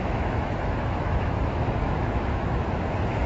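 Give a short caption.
Steady rushing of a shallow river current over a riffle, with a low rumble underneath.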